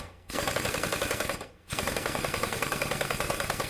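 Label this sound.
impact wrench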